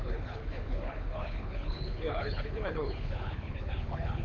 Kangding Rd., Wanhua Dist., 台北市 - Roadside
Wanhua District, Taipei City, Taiwan, 31 October 2012